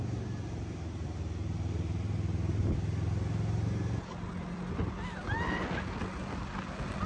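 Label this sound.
go-kart engine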